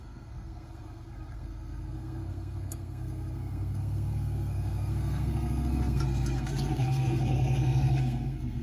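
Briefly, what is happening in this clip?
Pickup plow truck's engine running and revving, swelling and easing off several times as it drives and works the snow.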